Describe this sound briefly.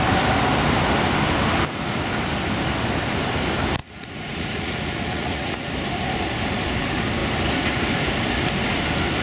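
Steady rumble of distant highway traffic and container-port activity in the rain.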